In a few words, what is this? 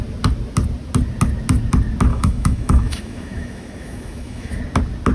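pen tapping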